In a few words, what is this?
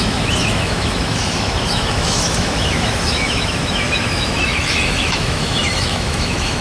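diesel locomotive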